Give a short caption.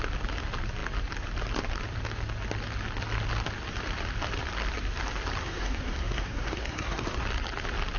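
Steady rain falling, a constant hiss with scattered sharp ticks of individual drops striking close by.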